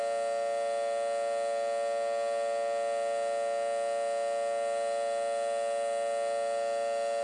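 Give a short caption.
Two Federal Signal Model 2 electromechanical warning sirens sounding together.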